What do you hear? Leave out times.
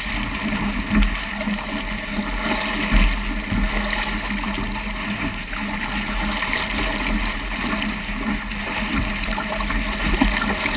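Water rushing and splashing along the hull of a small Sabot sailing dinghy as it heels and cuts through choppy waves, with a steady low rumble of wind on the microphone.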